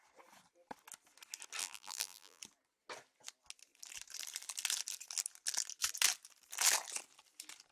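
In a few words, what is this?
plastic wrapper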